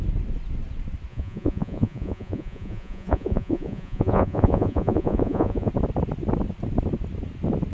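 Wind buffeting the microphone outdoors: a loud, uneven low rumble in gusts, strongest about halfway through.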